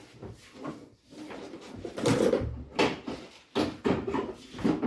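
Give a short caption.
Plastic casing of an O General split AC indoor unit being handled on the wall: irregular clacks, knocks and rattles as its front panel and louvres are pressed and fitted.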